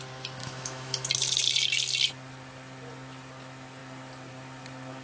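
Cooking oil pouring from a jar into an empty metal kadai, a hissing, splashing trickle that cuts off sharply about two seconds in. A steady low hum continues underneath.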